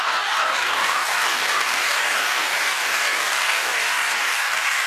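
Studio audience applauding steadily, a dense wash of clapping.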